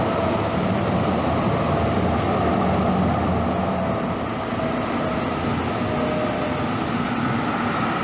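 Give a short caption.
Electric light rail train running from the front cab.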